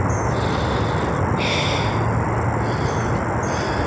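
Woodland ambience: a steady background hiss with a few faint, short high chirps.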